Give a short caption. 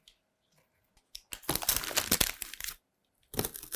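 Baking paper crinkling and crackling, with crunching from the set chocolate rice-crisp slab as it is handled and cut.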